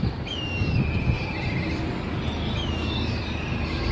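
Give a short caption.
Black kites calling: three thin whistled calls, each gliding down in pitch and breaking into a quavering trill, over a steady low background hum.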